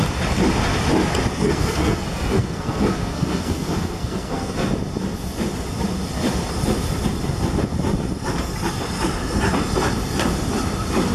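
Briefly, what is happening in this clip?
BR Standard Class 4 2-6-4T tank engine working its train away, heard from a carriage window: rhythmic exhaust beats over the rumble and clatter of the carriage wheels on the rails.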